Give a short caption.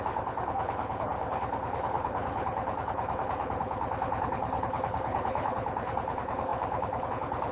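A boat's engine running steadily at an even speed, heard close up from on board: a fast, even chugging under a steady hum, with no change in pace.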